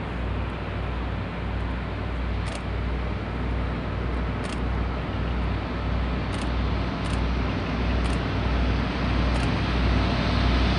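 Distant rumble of a pair of VR Class Dv12 V16 diesel locomotives hauling a freight train, approaching and growing steadily louder, with a low throbbing engine note.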